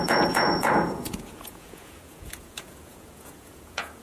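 Hammer struck five times in quick succession, about four blows a second, fixing a cable clip to a wooden timber block. A few fainter taps and clicks follow.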